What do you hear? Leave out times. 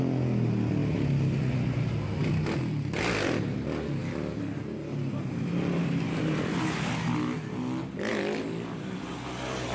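Motorcycle engines revving hard as the bikes ride past on wheelies one after another, the engine pitch sweeping up and down with each pass.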